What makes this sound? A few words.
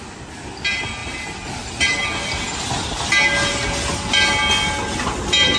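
steam whistle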